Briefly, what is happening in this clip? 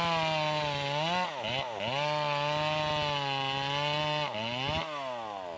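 Maestro two-stroke chainsaw running at high revs through sengon laut logs, its pitch dipping and climbing back again and again.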